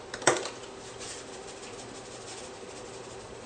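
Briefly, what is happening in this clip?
Plastic spice shaker bottles handled and set down on a wooden cutting board.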